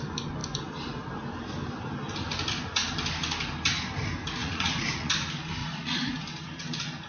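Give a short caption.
Computer keyboard keys clicking in short, irregular taps, over a low steady hum.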